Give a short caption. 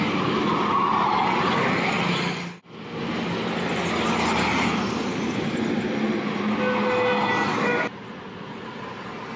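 Highway traffic: heavy trucks and a bus passing close by, with engine and tyre noise and short horn toots several times. The sound cuts off and restarts a few times.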